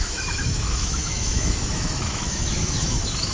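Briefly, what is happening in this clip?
Outdoor nature ambience: insects chirring steadily at a high pitch.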